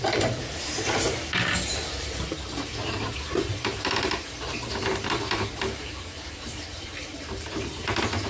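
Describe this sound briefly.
Irregular small clicks, taps and light clatters of hard plastic and metal parts being handled: a bobbin case is taken out of a portable embroidery machine's hook area and set down on a wooden table.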